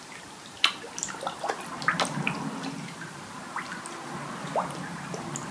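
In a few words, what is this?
water drip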